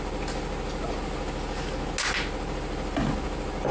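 A few sharp clicks and knocks of a plastic bottle and a small jar being handled and set down on a kitchen counter, the last ending in a brief clink, over a low steady hum.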